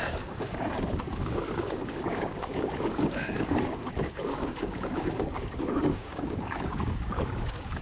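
Wind buffeting the microphone over water noise from a kayak being paddled hard, the sound rising and falling unevenly.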